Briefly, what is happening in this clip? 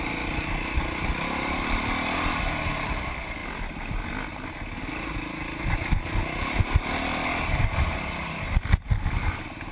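Dirt bike engine running hard.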